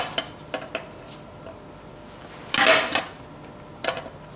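Homemade hand-lever hole punch snapping through sheet steel: one sharp, loud crack about three seconds in with a short ring after it. Lighter clicks come from the punch's jaws and the metal being handled.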